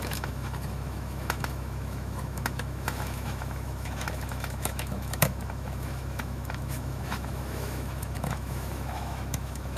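Scattered small metal clicks and taps of a flat steel ring wrench being fitted to and turned on a Leica M3's winding lever, the sharpest click about five seconds in.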